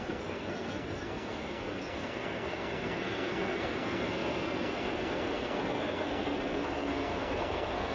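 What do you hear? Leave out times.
Long mixed freight train rolling past at close range: a steady, loud rumble of steel wheels on rail with clickety-clack over the rail joints as the boxcars, covered coil wagons and flat wagons go by.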